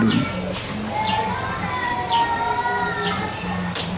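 Birds calling in the background: two low drawn-out notes and several short, high falling chirps.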